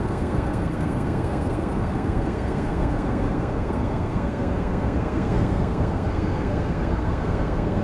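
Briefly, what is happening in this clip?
Steady road and tyre noise of a car driving at speed.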